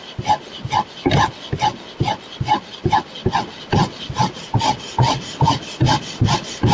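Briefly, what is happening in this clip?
A CBN sharpening stone on the guide rod of a KosiM knife sharpener is stroked back and forth along the edge of a clamped VG-10 steel knife.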